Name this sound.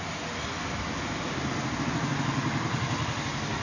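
vehicle engine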